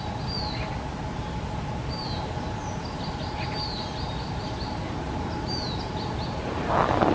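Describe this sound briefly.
Small songbirds calling: short, high, falling chirps, repeated in loose series over a faint steady hum.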